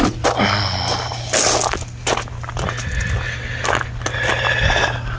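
Footsteps crunching on gravel, with several sharp clicks and knocks, the loudest about one and a half seconds in, over a low steady hum.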